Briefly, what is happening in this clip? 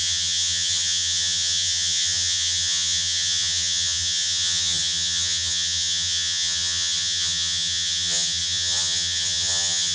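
Steady chorus of insects, a continuous high-pitched buzz that does not change, over a low steady rumble.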